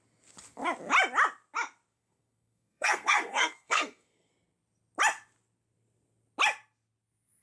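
Brussels Griffon puppy barking in short high yaps: a quick run of four, another run of four, then two single barks a little over a second apart. These are cheeky play barks at a cat.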